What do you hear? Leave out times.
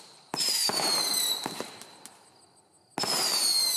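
Spook Fireworks 'Flaming Fireballs' barrage cake firing.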